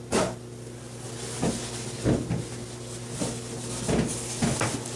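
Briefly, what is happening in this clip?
A handful of sharp knocks and clatters, about six, spread unevenly through the stretch as someone handles things at a table, over a steady low hum.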